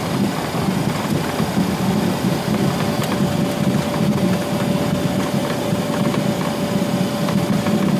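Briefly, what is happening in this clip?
Steady cockpit noise of a Boeing 737-300 taxiing with its engines at idle: a low even rumble and hum.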